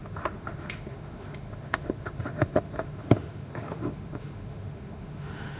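Handling noise as the camera is moved in closer: a scatter of light clicks and knocks over faint workshop room tone, most of them in the middle of the stretch.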